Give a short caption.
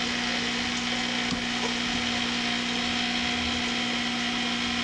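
Steady electrical hum over a constant hiss.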